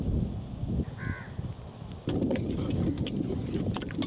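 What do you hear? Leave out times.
Wind rumbling on the microphone outdoors.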